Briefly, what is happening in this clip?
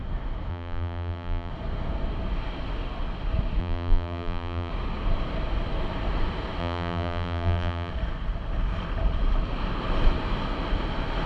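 Wind buffeting a GoPro's microphone in a steady low rumble, over the continuous wash of ocean surf breaking on the beach.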